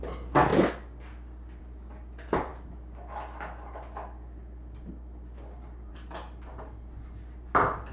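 Kitchen knocks and clatter while fruit and butter are being cut up: a few sharp knocks, loudest about half a second in and near the end, with lighter taps between.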